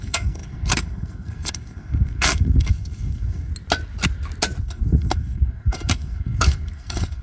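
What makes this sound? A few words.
knocks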